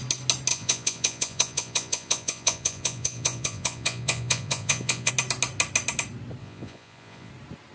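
Rapid, even metallic clicking, about six or seven clicks a second, as a steel rod rides over the teeth of a cast gear turned by hand in a lathe chuck. A steady low hum runs underneath, and both stop about six seconds in.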